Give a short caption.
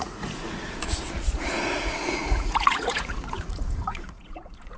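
Water splashing and sloshing around a kayak.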